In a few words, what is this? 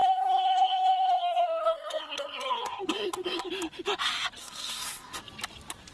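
human voice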